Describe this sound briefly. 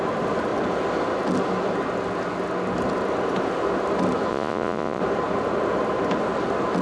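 Steady road and tyre noise from a car travelling on an expressway.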